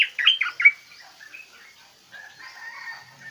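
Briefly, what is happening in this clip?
Stripe-throated bulbul calling.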